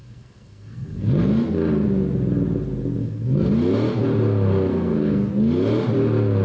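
V8 pickup exhaust through Flowmaster Super 10 chambered mufflers with the catalytic converters removed. It idles low, then is revved three times about two seconds apart, starting about one and a half seconds in; each rev climbs quickly and falls back more slowly.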